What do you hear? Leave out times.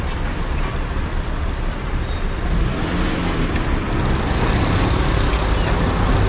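Road traffic noise from within a queue of cars at a light.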